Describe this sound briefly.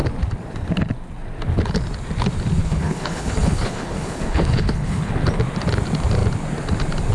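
Full-suspension mountain bike descending a rough dirt trail at speed, heard from a helmet-mounted camera: wind buffeting the microphone with a constant rumble, over many small knocks and rattles from the bike on bumpy ground.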